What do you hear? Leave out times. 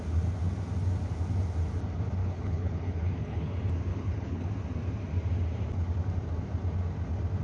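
Steady low rumble, like a running motor or burner, heard throughout.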